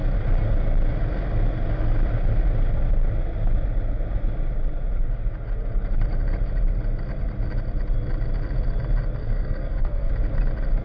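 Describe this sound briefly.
Porsche 944's 2.5-litre four-cylinder engine heard from inside the cabin while being driven hard around a road course. The engine note rises and falls, with a couple of brief quieter spells, under heavy road and wind noise.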